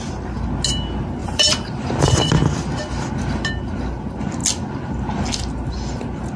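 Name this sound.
plate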